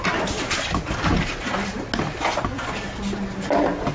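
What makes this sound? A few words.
cordless drill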